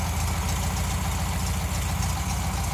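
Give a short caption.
A 1600 cc air-cooled Volkswagen flat-four engine idling steadily.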